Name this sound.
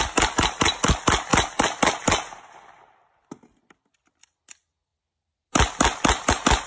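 pistol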